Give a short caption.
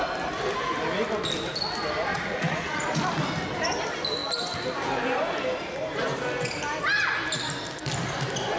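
Sound of an indoor youth football match in a large, echoing sports hall: the ball being kicked and bouncing on the wooden floor, shoes squeaking, and players and spectators calling out.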